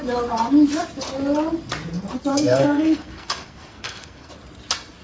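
A person talking for about three and a half seconds, then soft scattered crackles of paper wrapping being pulled open around a roast bird.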